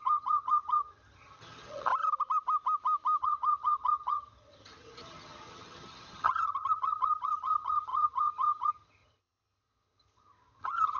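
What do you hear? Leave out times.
Local zebra dove (perkutut) singing loudly and in full form.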